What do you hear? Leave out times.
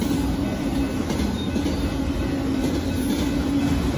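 Union Pacific auto train's autorack freight cars rolling past, steel wheels running steadily on the rails.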